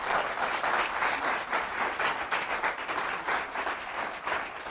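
Audience applauding, starting suddenly and fading out toward the end.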